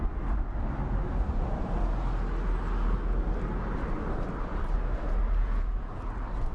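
Road traffic noise: motor vehicles running along a road, a steady rush with a deep low rumble.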